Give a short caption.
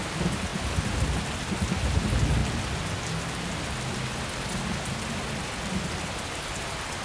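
Steady heavy rain falling.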